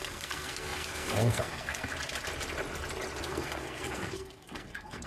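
Tap water running in a steady stream into a plastic colander in a stainless steel sink, stopping about four seconds in.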